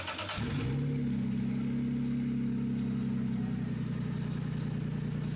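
A turbocharged Toyota 2JZ straight-six is cranked by its starter for about a second, catches, and settles into a steady fast idle. This is the engine's first start after being swapped into the car.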